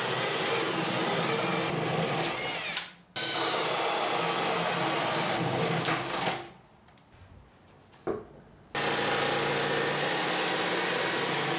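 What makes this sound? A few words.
drill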